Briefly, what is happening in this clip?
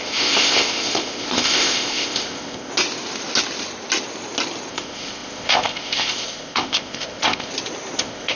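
Machete chopping bamboo: sharp, irregular strikes, often several in quick succession.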